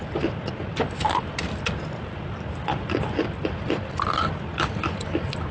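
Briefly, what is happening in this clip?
Lumps of dry white khadi clay bitten and chewed close to the microphone: irregular crisp crunches and crackles.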